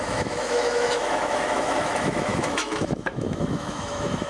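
Cosen AH-1010JAY automatic horizontal bandsaw running in auto mode, its blade cutting steel stock with coolant flowing: a steady mechanical hum with a held tone. A few short clicks and a brief change come about three seconds in.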